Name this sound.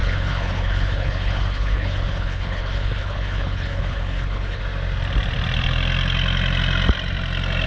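tractor engine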